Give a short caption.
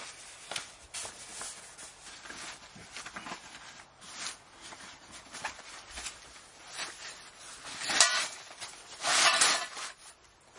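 Handling noises of a folding camp cot being taken out of its bag and unfolded: scattered clicks and knocks of its frame.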